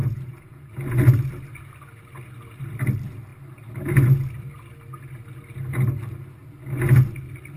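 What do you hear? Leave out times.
Quad sculling boat under way: the rowing stroke sets a steady rhythm of sharp knocks from the oars and oarlocks with a surge of water noise.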